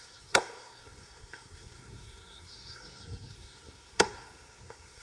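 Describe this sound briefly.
Axe chopping into a standing log from a springboard.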